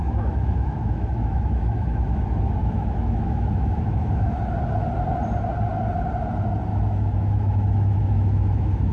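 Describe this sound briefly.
Interior of a P3010 light rail car running at speed between stations: a steady low rumble of the wheels on the track.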